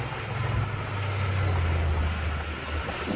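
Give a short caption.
Heavy diesel engine of earthmoving machinery, a bulldozer or dump truck working soil, running steadily under load.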